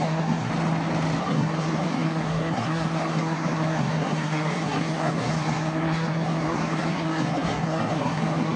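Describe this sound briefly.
Caterpillar D8K crawler tractors' diesel engines running steadily under load as they pull 463G hydraulic scrapers stripping topsoil, a constant low drone.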